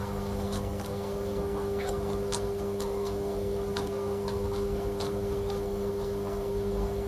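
A steady low two-tone hum, with faint, irregular ticks and clicks scattered through it.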